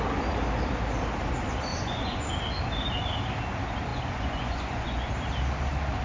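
Shallow river water running steadily, with a low rumble underneath. A small bird chirps a few times in the first half.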